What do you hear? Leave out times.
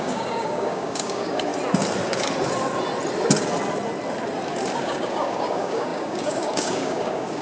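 Echoing hubbub of voices in a large arena hall, with a few sharp knocks and slaps from a drill team handling drill rifles.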